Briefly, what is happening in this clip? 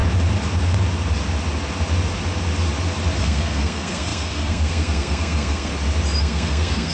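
Sheffield Supertram car 116 heard from inside its passenger saloon: a steady, loud low rumble of the tram's running gear and equipment.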